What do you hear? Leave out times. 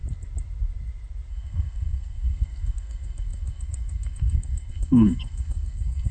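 Crickets chirping in a fast, even, high-pitched pulse over a low outdoor rumble.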